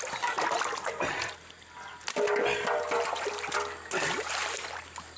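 Water splashing and trickling, with sharp knocks about two and four seconds in.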